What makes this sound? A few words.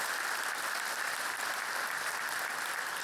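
applause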